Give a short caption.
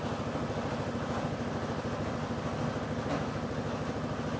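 Steady running of a well-drilling rig's small 6.5 hp petrol engine, turning the drill, with no change in speed or load.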